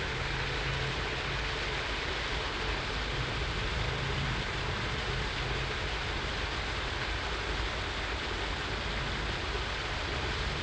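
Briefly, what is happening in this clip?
Steady rushing splash of a fountain aerator playing in a lake, with a low rumble underneath.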